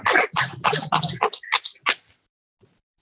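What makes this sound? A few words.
applause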